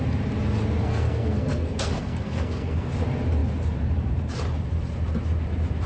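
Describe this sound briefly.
Boat engine running steadily with a low hum, with scattered scrapes and knocks of shovels working crushed ice on the deck.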